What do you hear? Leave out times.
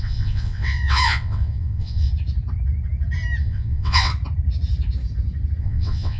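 A chicken calling again and again.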